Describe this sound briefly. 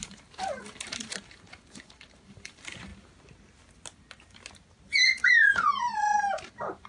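Young puppies whimpering and yelping.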